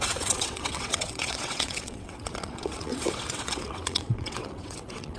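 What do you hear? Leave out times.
Close-up eating sounds.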